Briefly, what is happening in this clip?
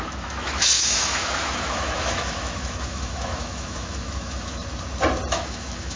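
A GE B36-7 diesel locomotive idles steadily while an air-operated side dump car beside it tips.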